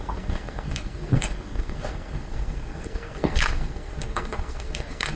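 Small plastic jelly cup being peeled and worked open by hand. The plastic gives a few scattered sharp crackles and clicks, the loudest about one and a half seconds in.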